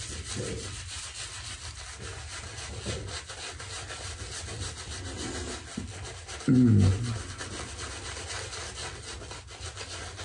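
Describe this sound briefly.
Badger-hair shaving brush swirled over stubble, face-lathering Proraso Green shaving cream: a steady soft rubbing and brushing of wet bristles on skin and lather.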